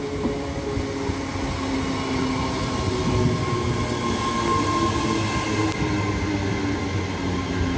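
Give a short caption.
ScotRail Class 385 electric multiple unit moving past at the platform, its traction equipment giving a steady electric whine of several held tones over the running noise.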